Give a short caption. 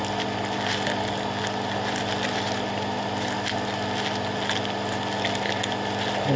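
Steady low hum, with a few faint taps, three in all, of metal tweezers patting solder paste down through a fine-pitch stencil onto the circuit board.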